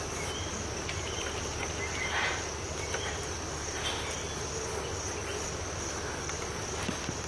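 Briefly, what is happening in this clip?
Insects trilling in a steady, continuous high buzz.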